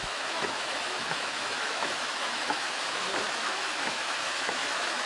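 Waterfall pouring over a rock face into a stream: a steady, even rush of falling water.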